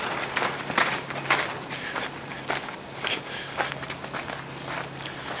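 A person walking: an uneven series of footsteps and scuffs, over a faint steady low hum.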